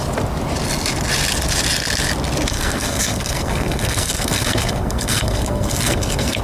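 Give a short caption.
Kitchen knife shredding raw cabbage on a wooden cutting board.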